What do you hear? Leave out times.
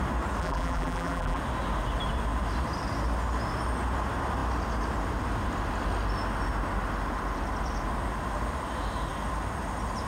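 Steady low outdoor rumble with small birds chirping briefly now and then.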